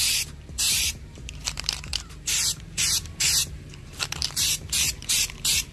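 Aerosol can of yellow fabric spray paint hissing in about ten short bursts, with a short pause after the first two, as paint is misted onto fabric.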